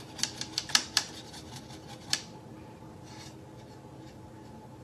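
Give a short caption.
A paintbrush being swished and tapped in a cup of rinse water.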